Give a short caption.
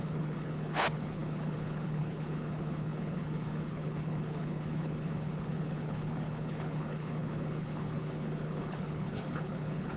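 Air conditioner fan running with a steady hum and even rushing noise.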